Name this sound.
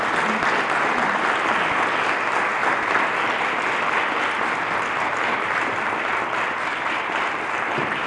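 applause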